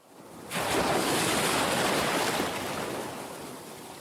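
A rush of surf-like noise, like a wave breaking, that comes in sharply under a second in, swells and then fades away slowly.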